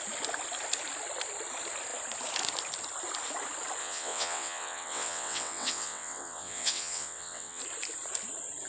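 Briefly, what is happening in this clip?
River water trickling and gurgling, with a steady high-pitched whine over it and scattered sharp clicks.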